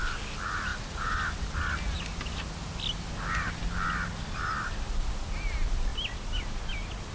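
A bird calling repeatedly in short calls: a run of four, then three, then two more near the end. Fainter, higher chirps of smaller birds come about six to seven seconds in.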